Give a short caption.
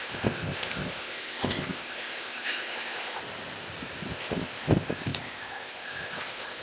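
Strong typhoon wind rushing steadily.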